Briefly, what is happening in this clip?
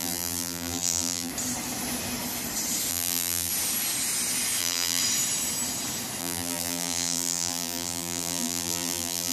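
Intermodal freight cars carrying truck trailers rolling past close by: a steady loud rumble and rush of steel wheels on the rails, with a high-pitched wheel squeal over it.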